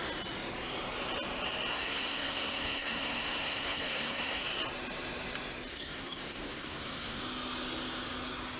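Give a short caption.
Quick 861DW hot air rework station blowing, reflowing solder to fit a small resistor on a MacBook logic board: a steady airy hiss with a faint whistle.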